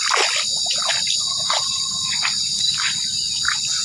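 Steady, high-pitched chorus of insects such as crickets or cicadas trilling without a break, with a few faint short clicks over it.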